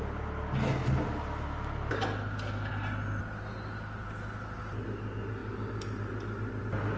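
A few sharp metal clinks and knocks, as of metal parts being handled, over a steady low hum.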